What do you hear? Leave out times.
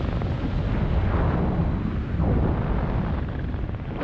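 Wind noise on a skydiver's camera microphone from the airflow while descending under an open parachute canopy.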